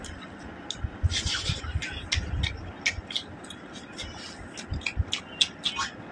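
Eating sounds picked up close: fingers mixing rice, then biting into and chewing a boiled egg, heard as a string of soft clicks with a brief rustling hiss about a second in.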